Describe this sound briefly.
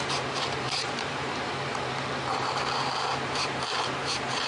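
Hobby knife cutting a servo pocket into a painted foam tail boom: runs of short, quick scratching strokes, coming in bunches with brief pauses between.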